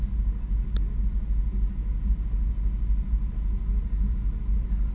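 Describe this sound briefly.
Van engine idling, a steady low rumble heard from inside the cab.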